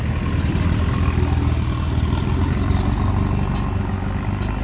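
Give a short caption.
Engines of a minivan and a motorcycle running as they pass close by and pull up a steep climb.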